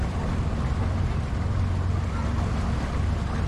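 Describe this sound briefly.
Motorboat engine running steadily with a low hum, under the rush of wind and water.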